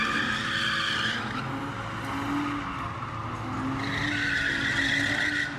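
Nissan 370Z doing donuts under high revs. Its tyres squeal in two long stretches, one at the start and one about four seconds in, over a steady engine note.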